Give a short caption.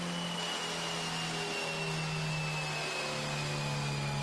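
Honda B20VTEC four-cylinder engine running on a chassis dyno.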